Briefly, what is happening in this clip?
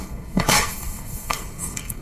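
Plastic Blu-ray case being handled and snapped open.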